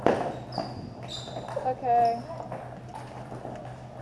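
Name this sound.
table tennis ball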